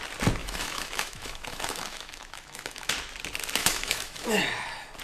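Plastic poly shipping mailer crinkling and rustling as it is pulled and wrestled open by hand, with several sharp crackles; a short vocal sound near the end.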